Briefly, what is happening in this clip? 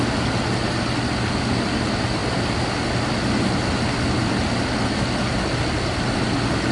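Steady insect chorus: a constant high chirring over a hiss.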